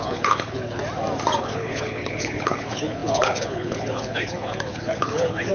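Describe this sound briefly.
Background chatter of players and spectators.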